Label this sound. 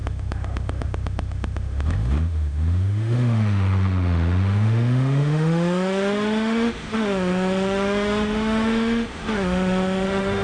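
car engine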